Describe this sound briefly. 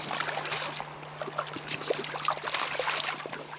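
Hooked Atlantic salmon splashing and thrashing in shallow river water as it is beached on the stones, with sharp knocks.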